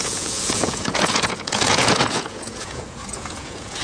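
Paper rustling as flour is shaken from it into a steel bowl of toddy palm fruit pulp, then a run of clicks and clinks from glass bangles and the bowl as the mixture is worked by hand.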